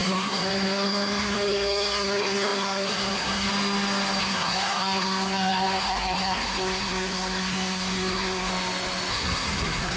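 Electric power sander running steadily with a constant hum and a thin high whine, grinding down thick fairing filler on a steel boat hull near the waterline.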